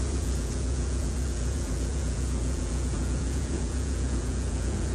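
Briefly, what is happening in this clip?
Tractor-driven Vishwakarma multicrop thresher running steadily while threshing sesame, together with the John Deere tractor driving it.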